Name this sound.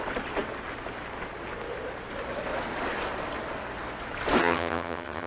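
water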